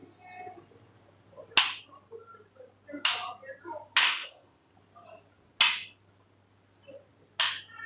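Hands working oiled hair: six sharp swishing smacks at uneven intervals, one to one and a half seconds apart, the last two close together near the end.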